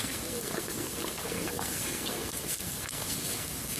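A pony grazing, tearing at and chewing leafy plants: faint, irregular crunches and small clicks.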